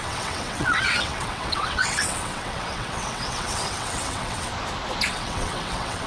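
Short high chirping calls from animals, a cluster about half a second in and another about one and a half seconds in, then a single sharp tick about five seconds in, over a steady outdoor background hiss.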